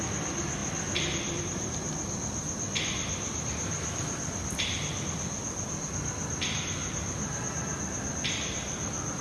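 Crickets trilling at night: one steady, high, rapidly pulsed trill throughout, with a second, lower buzz coming in phrases about every two seconds.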